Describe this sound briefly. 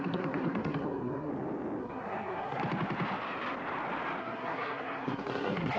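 Jet aircraft noise mixed with repeated bursts of rapid aircraft cannon fire, as in a strafing attack on an airfield.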